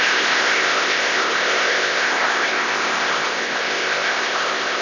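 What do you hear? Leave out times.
Steady, even rushing noise of outdoor ambience, with no separate events.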